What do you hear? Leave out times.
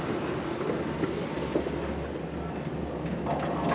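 Steady rumble of a moving ride vehicle.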